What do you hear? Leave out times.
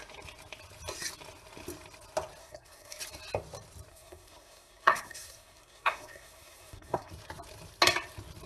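Wooden spoon stirring beef shanks, potatoes and tomato sauce in a stainless steel pot, with irregular knocks and scrapes of the spoon against the pot.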